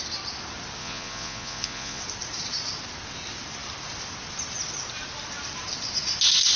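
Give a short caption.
Airsoft gunfire.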